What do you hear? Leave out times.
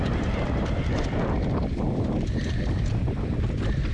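Mountain bike ridden over a sandy dirt trail, heard from a handlebar-mounted camera: steady wind buffeting on the microphone and tyre rumble, with frequent knocks and rattles as the bike goes over bumps.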